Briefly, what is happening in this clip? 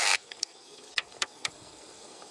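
Outdoor insect chorus buzzing steadily.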